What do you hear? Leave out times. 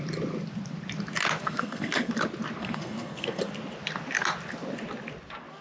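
A cat crunching dry kibble, with scattered sharp crunches.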